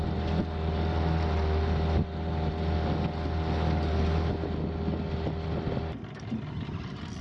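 Yamaha outboard motor running steadily with a low, even hum. About six seconds in the hum cuts off abruptly, leaving a softer wash of water and wind noise.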